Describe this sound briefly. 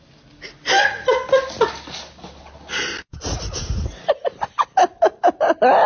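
Fast typing on a computer keyboard.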